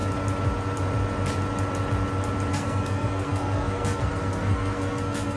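Espresso machine pump running steadily during a shot extraction, a low hum with a few steady tones over it and occasional faint ticks.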